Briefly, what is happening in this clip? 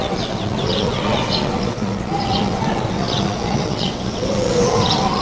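European goldfinch singing: a faint, fast run of short, high twittering notes.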